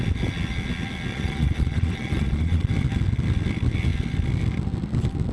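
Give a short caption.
Wind rushing over the microphone and road-bike tyres rumbling on asphalt while riding, with scattered clicks and rattles.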